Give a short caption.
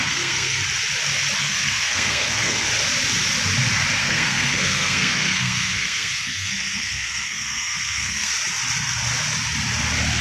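Cars and motorbikes driving past on a wet road: a steady hiss and splash of tyres on wet asphalt, with engine hum underneath that swells as vehicles pass close.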